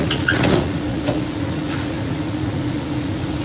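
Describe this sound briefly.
Metro train door-closing warning.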